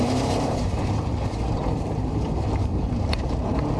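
Subaru Impreza rally car's flat-four engine heard from inside the cockpit, driving hard over a gravel stage with a heavy rumble of road and tyre noise. The engine note dips after about the first second and climbs steadily near the end as the car accelerates, with a couple of sharp clicks in between.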